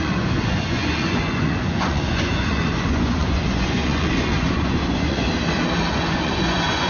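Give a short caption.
Freight train of empty intermodal well cars rolling past with wheel clatter and squealing wheels.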